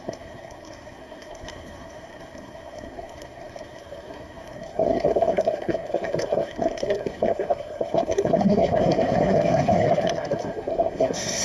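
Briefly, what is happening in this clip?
Scuba regulator breathing heard underwater. Three short hissing inhalations through the demand valve alternate with two longer runs of exhaled bubbles rumbling out of the exhaust, over a steady hum.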